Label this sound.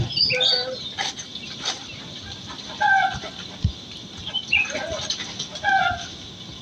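chicken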